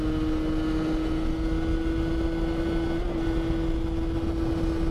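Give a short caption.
Rieju MRT 50cc two-stroke single, with its stock exhaust derestricted, running at steady high revs while cruising, over wind noise on the microphone.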